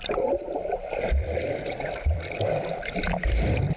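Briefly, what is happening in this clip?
Muffled water sloshing and gurgling heard through a camera held underwater, with several dull low thumps along the way.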